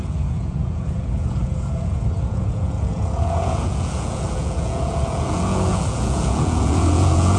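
Snorkeled ATV engine running under load as the quad is driven and pushed through deep muddy water, its wheels churning and splashing. The engine rumble gets louder from about five and a half seconds in.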